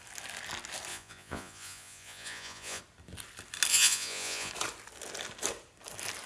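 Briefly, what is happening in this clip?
Slime full of beads, sprinkles and glitter being kneaded and stretched by hand in a glass dish.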